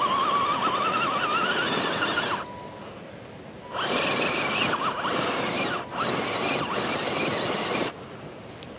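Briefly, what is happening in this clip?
A 1/10-scale RC crawler's electric motor and gear drivetrain whining in spurts as it climbs a steep, rocky slope. The pitch rises and falls with the throttle, with short pauses between pushes.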